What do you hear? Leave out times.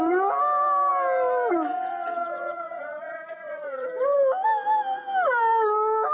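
A chorus of many wolves howling together: several long held and gliding howls overlap at different pitches, rising and falling against each other.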